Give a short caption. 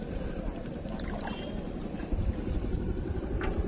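Shallow water sloshing and splashing around wading legs as a cast net is pulled in by hand, over a steady low rumble, with a few light clicks scattered through.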